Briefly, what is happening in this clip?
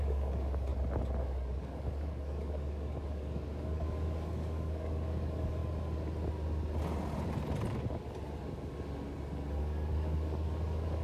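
ATV engine running steadily under way on a dirt trail: a loud, constant low rumble with its engine pitch drifting slowly up and down.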